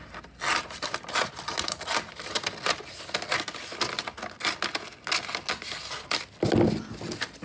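Scissors cutting through a sheet of pianola roll paper: an irregular run of quick snips and paper rustles. A louder thump near the end.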